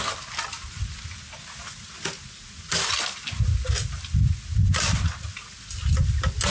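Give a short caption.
Nứa bamboo being chopped with a blade.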